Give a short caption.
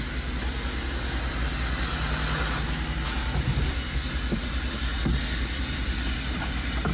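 Steady hiss and low rumble, with a few sharp plastic clicks.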